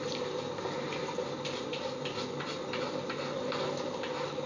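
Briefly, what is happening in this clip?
Three-bladed razor scraping through a month's growth of hair on a gel-lathered scalp, in many short rasping strokes, over a steady low hum.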